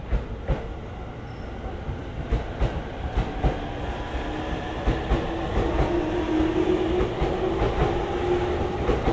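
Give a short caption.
JR East E231-series electric train accelerating away past the platform: the traction motors give a whine that rises in pitch over a low rumble, while the wheels clack over the rail joints.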